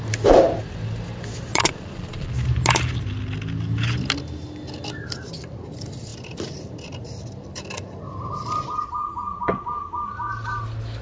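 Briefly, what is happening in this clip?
Scissors cutting a paper template: a few sharp snips.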